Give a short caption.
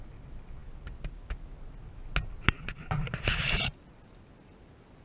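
Handling noise in a small boat while a caught northern pike is held.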